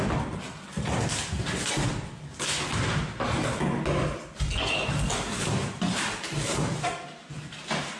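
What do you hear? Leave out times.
A cardboard parcel being unwrapped and opened by hand: packaging rustling and tearing, with irregular knocks and scrapes of the box on the floor.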